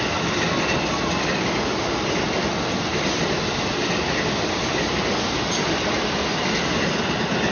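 KRL Jabodetabek electric commuter train passing close by: a steady rumble of wheels on the rails with a faint high whine over it.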